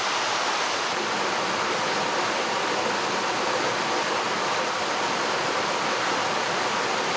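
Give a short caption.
Fast stream water rushing and splashing over rocks in a small cascade, a steady, loud, unbroken rush of whitewater.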